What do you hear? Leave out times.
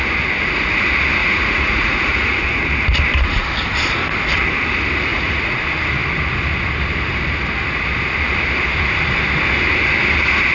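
Steady rush of airflow over a GoPro action camera in paragliding flight.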